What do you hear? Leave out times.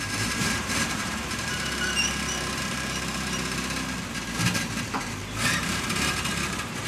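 Engine of an ARO off-road fire vehicle running steadily as it drives out, towing a fire-pump trailer.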